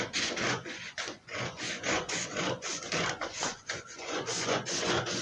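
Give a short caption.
Scissors cutting along a curved line through a folded paper pattern: a quick, irregular run of crisp snips and paper crunches.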